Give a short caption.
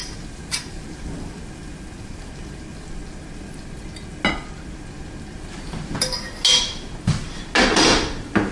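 A metal utensil scraping and clinking against a metal pan while cooked greens are served out onto a plate: a scatter of short scrapes and clinks with quiet gaps.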